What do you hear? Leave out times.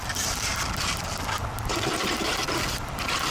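Hand wire brush scrubbing the painted sheet metal of a Datsun 240Z engine bay in uneven bursts of scraping. It is scuffing the clear-coated original orange paint so that new paint will stick.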